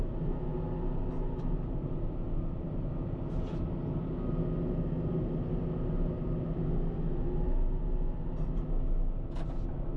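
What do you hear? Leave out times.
Kubota M5-091 tractor's diesel engine running steadily while pushing snow, its pitch rising and falling a few times. Several sharp knocks and clunks are scattered through it.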